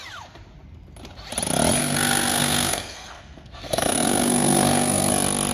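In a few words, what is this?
rotary hammer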